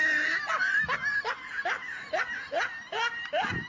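A person laughing hard: a high held squeal at the start, then a run of short falling 'ha' bursts, about two a second.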